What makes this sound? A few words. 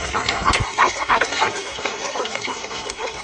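dog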